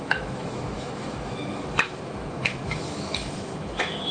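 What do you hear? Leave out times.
A rolling pin rolling out a ball of wheat dough on a floured granite counter, with scattered short clicks and knocks as the pin and a bowl touch the stone.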